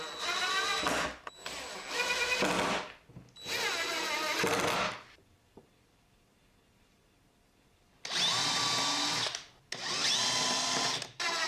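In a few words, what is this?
cordless drill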